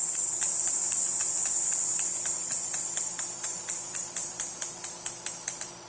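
Rapid, regular small clicks, about four a second, over a faint high hiss. Both fade away over the last few seconds, with one louder knock near the end.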